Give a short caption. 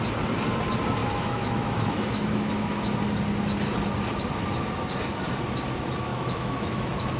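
Intercity coach on the move.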